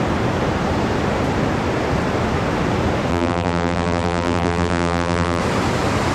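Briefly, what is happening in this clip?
Shallow rocky stream rushing over boulders in small rapids: a steady, unbroken rush of water.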